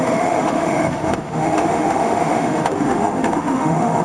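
Electric drive motor of an 84-volt 1971 VW Beetle conversion whining steadily under heavy load on a very steep climb, drawing a lot of amps, heard from inside the cabin over road noise and a few clicks. The level dips briefly about one and a half seconds in.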